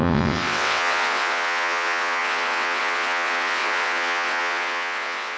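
A piano's closing chord rings out, and about half a second in it gives way to audience applause that holds steady and then slowly fades.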